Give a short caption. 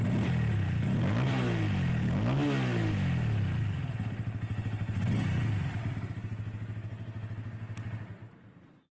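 Bajaj Pulsar P150's 150 cc single-cylinder engine, heard through its underbelly exhaust.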